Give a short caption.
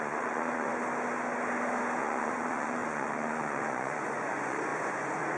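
Motorboat engines running as a fleet of small boats speeds along the river, a steady engine drone mixed with wash.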